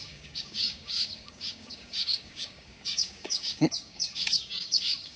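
Many small birds chirping quickly and continuously: a busy chorus of short, high calls. One short knock sounds about four seconds in.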